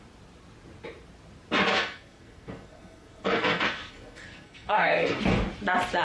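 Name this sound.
kitchen clatter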